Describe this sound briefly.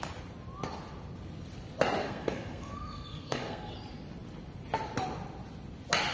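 Badminton racket strikes on a shuttlecock in a rally.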